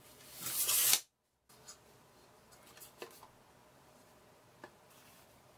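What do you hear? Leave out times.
Handling of a tape measure fitted with a metal pencil holder: sharp clicks and knocks of the case and holder on the board, with scratchy strokes of a pencil drawing across the board.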